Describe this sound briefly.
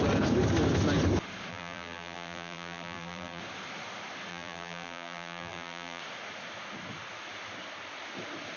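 Steam cog railway train running, heard from a coach window: a steady rumble and rattle of the wheels on the track.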